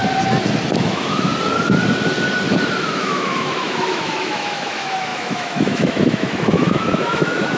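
A siren wailing slowly: it rises about a second in, holds briefly, falls gradually over several seconds, and rises again near the end. Gusts of wind rumble on the microphone underneath.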